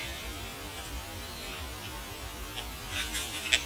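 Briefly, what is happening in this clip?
White-backed woodpecker pecking into a birch trunk.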